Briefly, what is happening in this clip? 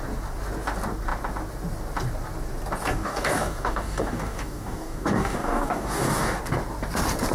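Low, indistinct talk and whispering, with scattered light clicks and knocks of objects being handled.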